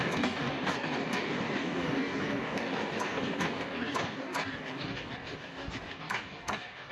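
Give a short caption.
A train on the East Lancashire heritage railway passing by.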